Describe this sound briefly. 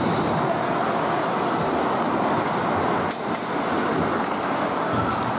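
Ice hockey play in a rink.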